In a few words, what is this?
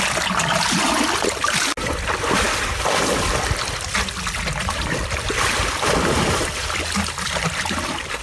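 mud splashing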